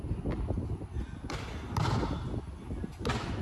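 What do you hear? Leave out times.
Basketball knocking on a concrete court and hoop while shots are taken.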